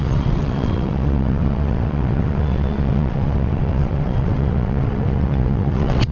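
Steady low rumble of vehicle engines and road traffic, with one sharp click near the end.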